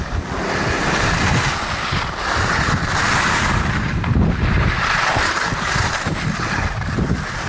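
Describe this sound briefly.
Wind buffeting the camera microphone while skiing downhill, over the steady hiss and scrape of skis sliding on hard, slippery snow, swelling and fading with each turn.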